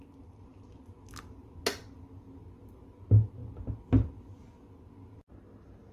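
Kitchen handling noises at the stove: a light click and a sharper click, then three dull knocks a little after halfway, the loudest sounds here, over a faint steady hum.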